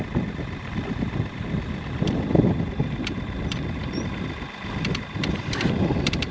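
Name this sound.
wind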